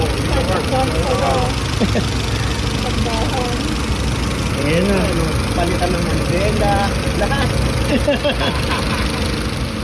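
Honda Accord engine idling steadily under the open hood. It is running hot with the coolant boiling, which the mechanic takes for a thermostat that probably no longer opens.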